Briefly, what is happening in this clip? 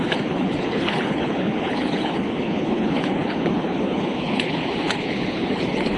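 Steady rush of flowing river water, with a few faint clicks scattered through it.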